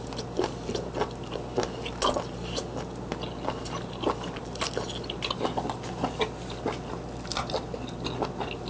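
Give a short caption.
Close-miked chewing of raw live small octopus (sannakji): irregular wet smacks and sharp clicks of the mouth working through the rubbery tentacles.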